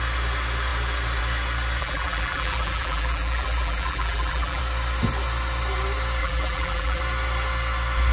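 Steady low hum and hiss of background machine or room noise, with one faint click about five seconds in.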